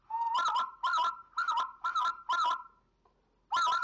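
Goose call blown on an empty shotgun shell cupped in the hands, imitating geese: about five honks roughly half a second apart, each breaking between two pitches, then after a short pause a fast run of honks near the end.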